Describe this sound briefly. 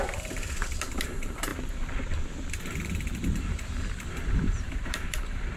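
Full-suspension mountain bike ridden over a rough dirt trail: a steady low rumble of wind and tyres, with scattered sharp clicks and rattles from the bike over bumps.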